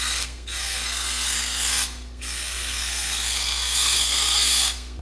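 Aerosol can of brake parts cleaner spraying in three long hisses, broken by two short pauses about half a second and two seconds in, and stopping about five seconds in.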